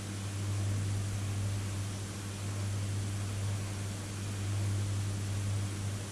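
Panasonic inverter microwave oven running: a steady low hum.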